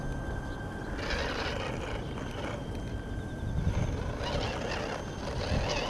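Electric motor and gearbox of a radio-controlled rock crawler on a Tamiya CR-01 chassis whining in a thin high tone that stops and starts with the throttle, over a steady low wind rumble on the microphone.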